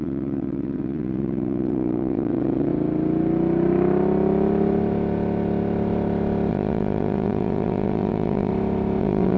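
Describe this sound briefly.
Ducati Monster 1200 R's L-twin engine with an SC Project exhaust being started.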